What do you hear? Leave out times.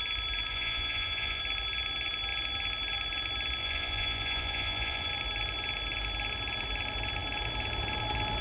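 EP20 electric locomotive hauling a passenger train approaching.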